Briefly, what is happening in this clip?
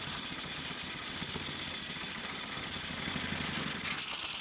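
Sandpaper rubbed by hand along an oak axe handle in fast back-and-forth strokes, a dry scratchy hiss.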